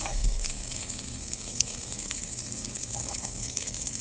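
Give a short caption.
Green chilli rings sizzling in a frying pan: a steady crackling hiss with a few faint knocks from a wooden spatula.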